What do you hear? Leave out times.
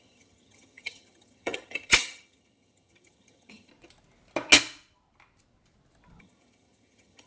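Hard plastic PCGS coin slabs clacking as they are handled and turned over: a few light clicks.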